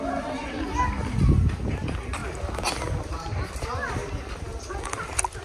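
Background voices of people talking along the lane, indistinct, with a low thump about one and a half seconds in.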